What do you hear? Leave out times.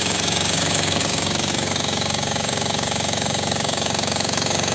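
Handheld electric demolition hammer chiseling into a concrete slab, running loud and steady.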